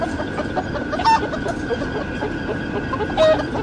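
Chicken-like clucking: a run of short clucks with two louder squawks, about a second in and again near the end, over car cabin road noise.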